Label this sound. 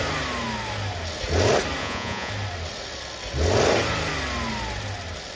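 car engine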